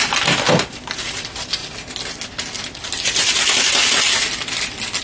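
Plastic ramen packaging crinkling and rustling as it is handled, in two short spells with a quieter gap between, the dried vegetable-flake sachet being opened and emptied.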